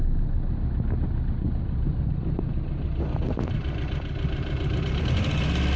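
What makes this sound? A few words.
car engine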